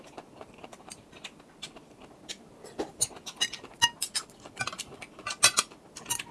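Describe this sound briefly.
Chopsticks and a spoon clinking and tapping against glass bowls while eating noodles: many short, sharp clinks that ring briefly, coming in busy clusters.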